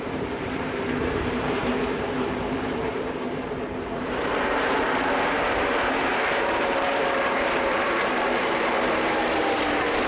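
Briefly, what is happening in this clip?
NASCAR Craftsman Truck Series race truck V8 running at full throttle around the track.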